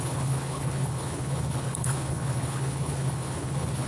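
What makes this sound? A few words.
computer mouse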